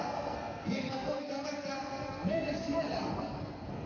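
Indistinct speech in a large echoing hall, most likely the arena announcer's voice over the public-address system.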